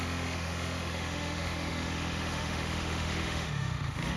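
An engine running steadily, turning rougher and more uneven about three and a half seconds in.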